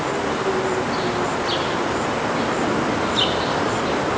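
Outdoor countryside ambience: a steady rushing noise with a bird giving two short high chirps, about two seconds apart.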